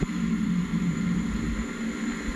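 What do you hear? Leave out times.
PUMA 2600SY II CNC lathe turning a 15-5 stainless steel part with an ID grooving tool under flood coolant: a steady machine sound with a low hum and a few constant high tones over the hiss of coolant spray.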